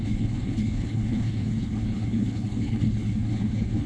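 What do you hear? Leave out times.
Steady low rumble and hum of a Boeing 777's jet engines at low thrust, heard from inside the cabin as the airliner taxis.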